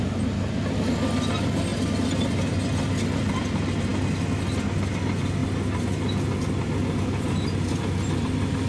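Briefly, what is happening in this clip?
Heavy earthmoving machine's diesel engine running steadily.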